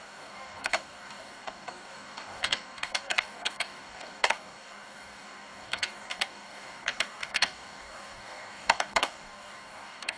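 Typing on an IBM PS/2 P70 portable's keyboard: sharp keystrokes in short irregular runs with pauses between, as text is entered at a BBS prompt in a terminal program.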